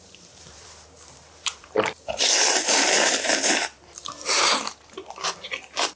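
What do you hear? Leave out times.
A man slurping Korean cold noodles (hoe-naengmyeon) with chopsticks and chewing them.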